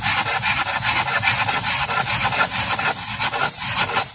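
Kitchen knife slicing crab sticks into thin strips on a wooden cutting board: quick, even strokes of the blade, about four a second, with a brief pause near the end.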